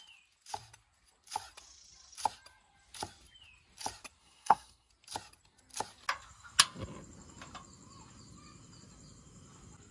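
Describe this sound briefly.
Cleaver chopping chillies and herbs on a wooden chopping board.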